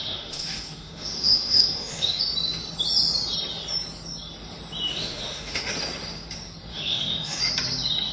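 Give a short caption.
Small songbirds chirping and twittering, many quick overlapping calls, played from a cat-entertainment video through a smart display's speaker.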